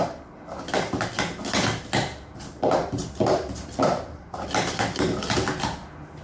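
Plastic sport-stacking cups clacking in a fast run of sharp clicks as they are stacked up into pyramids and down again. The clicks stop about five and a half seconds in, when the cups are back in their stacks.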